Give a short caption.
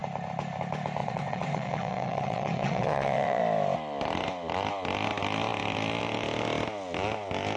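Stihl chainsaw ripping lengthwise through a waru log, its two-stroke engine running flat out under load, with many brief dips.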